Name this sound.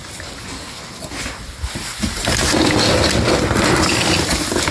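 dog food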